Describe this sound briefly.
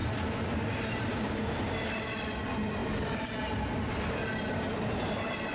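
Double-stack intermodal well cars of a freight train rolling past at speed: a steady rumble with steel wheels clattering over the rail joints. Wheel squeal comes and goes as high, wavering tones.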